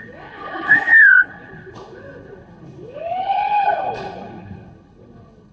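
A loud, wavering human whistle about half a second in, then a long rising-and-falling 'whoo' shout: spectators cheering a reining run.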